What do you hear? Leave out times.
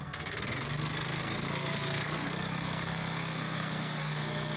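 Engine of a Norwood portable bandsaw mill running steadily.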